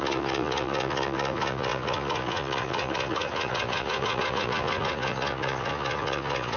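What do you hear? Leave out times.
John Deere R two-cylinder diesel tractor engine running with its rhythmic exhaust beat while pulling a tillage implement under load.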